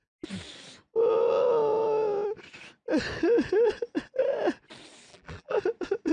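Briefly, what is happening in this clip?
A person crying: short broken sobs and sharp gasping in-breaths.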